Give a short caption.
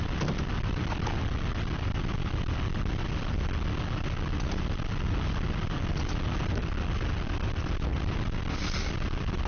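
Loud, steady rumbling and hissing noise from a faulty microphone, heaviest in the low end.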